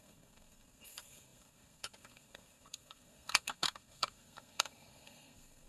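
Small hard plastic toys being handled, clicking and clacking against each other. A few scattered clicks come first, then a quick cluster of four or five loud clacks about three and a half seconds in, and two more after.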